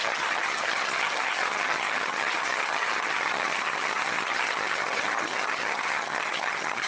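Audience applauding. The applause starts just after the beginning, holds steady and dies away near the end.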